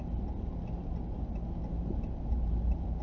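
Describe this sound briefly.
Steady low rumble of a vehicle's engine and road noise, heard from inside the cab while driving, with faint regular ticking above it.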